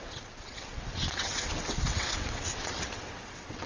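A Rhodesian Ridgeback puppy moving about inside a cardboard box: scattered scrapes and rustles of its paws on the cardboard, with a dull bump against the box about two seconds in.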